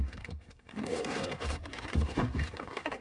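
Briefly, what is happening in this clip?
Rummaging through a pile of boxed and plastic-wrapped car parts: cardboard and plastic bags rustling, with irregular knocks and thumps as a bagged brake rotor is pulled out.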